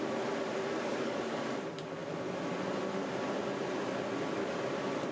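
AM4000 portable axial fan (a 4,000 CFM air mover) running with a steady blowing roar and hum. About one and a half seconds in its rocker switch clicks, and the fan's pitch dips and climbs back up. Near the end the fan is switched off and winds down.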